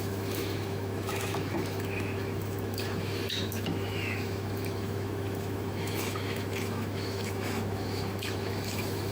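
A person chewing and biting into a fried chicken wing with a few faint mouth clicks and smacks, over a steady low hum.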